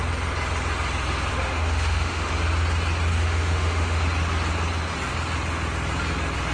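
Massey Ferguson 8055 tractor's diesel engine running steadily. Its note picks up for a couple of seconds about two seconds in, then eases back to a lower, even run.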